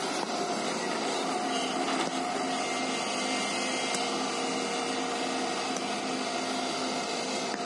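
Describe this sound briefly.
JCB tracked excavator's diesel engine and hydraulics running steadily under load, a constant mechanical drone with a steady whining tone, as the arm swings and the bucket dumps and digs sand.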